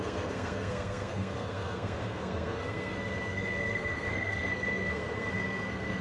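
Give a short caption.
Trailer-on-flatcar intermodal freight cars rolling around a tight curve with a steady rumble.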